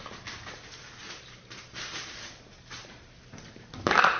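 Close-up eating sounds from a bowl of ramen: wet mouth noises and small clicks, with a short louder noisy burst near the end.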